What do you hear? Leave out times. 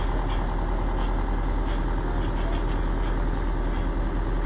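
Engine of a covered passenger tour boat running steadily under way, heard aboard as a loud, constant low rumble.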